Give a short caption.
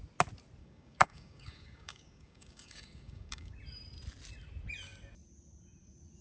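Hand-held hammerstone striking a flat stone anvil.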